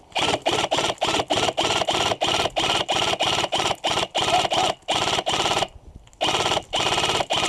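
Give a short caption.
Systema PTW airsoft rifle firing close to the microphone.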